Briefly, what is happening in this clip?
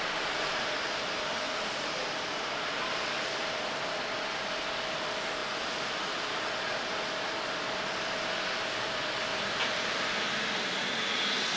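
Steady jet-engine noise: a Boeing 787's engines idling while a tug tows it, with a steady whine.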